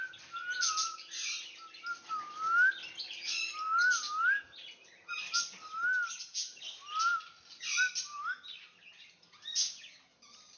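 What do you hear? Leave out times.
Caged pet parrots (rose-ringed parakeets and budgerigars) calling constantly: a stream of short chirps that rise in pitch, mixed with harsh, shrill squawks.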